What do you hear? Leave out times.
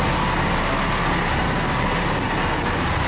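Dive boat under way at speed.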